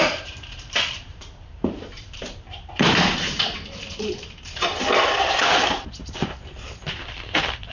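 Metal clanks and knocks of a telescope mount and tripod being handled and carried, an irregular clatter with the loudest burst about three seconds in. Footsteps crunch on packed snow near the end.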